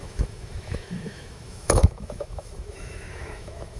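A few short, sharp clicks and knocks, the loudest about two seconds in, over a low steady background hiss.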